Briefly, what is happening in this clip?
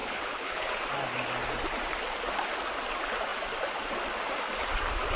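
Shallow stream flowing over a stony bed, a steady rushing of water.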